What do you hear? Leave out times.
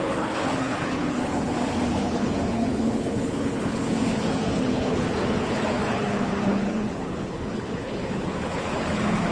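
An Alstom Coradia LINT diesel multiple unit runs close past, its engine drone mixed with the rush of wheels on rail.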